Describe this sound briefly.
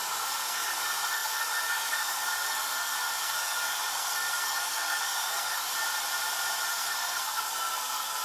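SALONIA Smooth Shine hair dryer running: a steady rush of air with a thin motor whine.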